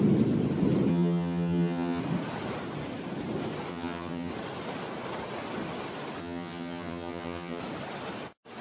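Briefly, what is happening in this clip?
Steady rain falling on leafy trees.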